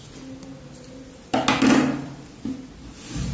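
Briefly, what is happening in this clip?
A few faint clicks and rustles of hands handling cotton fabric and a plastic disposable lighter while the thread ends are singed.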